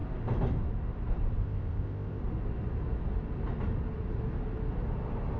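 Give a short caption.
Electric commuter train running on the line, heard from inside the driver's cab: a steady rumble of wheels on rail.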